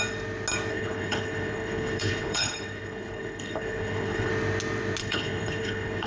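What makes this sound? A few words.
spoon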